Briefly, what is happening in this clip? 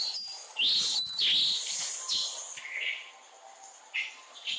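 Birds chirping: short whistled notes and quick rising and falling calls.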